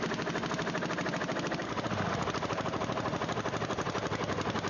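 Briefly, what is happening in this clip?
Landini hot-bulb tractors' single-cylinder two-stroke engines running under ploughing load, a rapid, even run of exhaust beats.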